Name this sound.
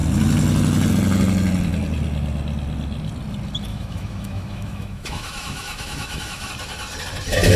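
car engine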